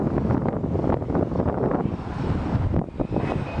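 Wind buffeting the microphone outdoors, a loud, uneven rumble with no clear steady tone.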